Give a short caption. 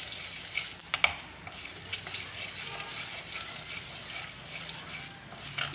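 Urad dal and mustard seeds frying in hot coconut oil for a tempering, a steady sizzle stirred by a spatula, with a few sharp pops and clicks.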